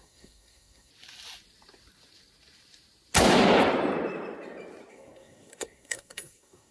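A single rifle shot about three seconds in, very loud, its report dying away through the woods over about two seconds. A few faint clicks follow.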